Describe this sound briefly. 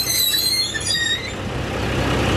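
Diesel railcar rolling away past a level crossing, its wheels squealing, with the crossing alarm ringing in an even rhythm.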